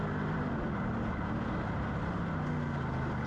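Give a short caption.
Dirt-track race car's engine heard from inside the cockpit at racing speed.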